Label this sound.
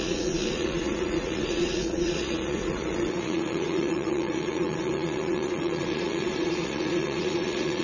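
airbrush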